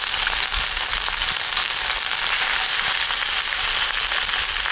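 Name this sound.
campfire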